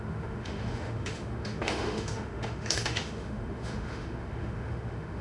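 Scattered light clicks and taps from cats foraging dry food out of a plastic food puzzle board, irregular, with a busier cluster about two and a half seconds in.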